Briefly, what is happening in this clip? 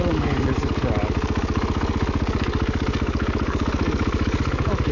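Kawasaki KX450F dirt bike's single-cylinder four-stroke engine running at low, steady revs as the bike rolls down a steep dirt descent under hard front braking.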